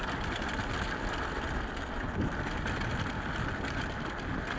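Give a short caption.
Wheels of a dog-training rig rolling over a bumpy gravel trail behind a running team of four sled dogs: a steady gritty rumble.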